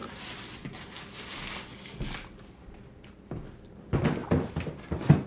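Soft rustling and handling noises of a baby fiddling with a plastic pacifier and its clip strap, with a cluster of short knocks and rubbing about four seconds in.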